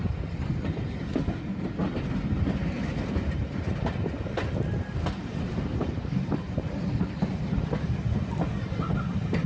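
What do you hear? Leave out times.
Passenger carriage of a heritage train rolling out of a station, a steady low rumble with its wheels clicking irregularly over rail joints and points.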